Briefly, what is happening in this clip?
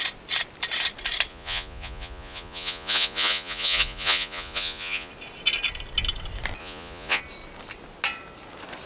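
Metal clicks and scrapes as a red-handled pruning saw is handled and its blade set up.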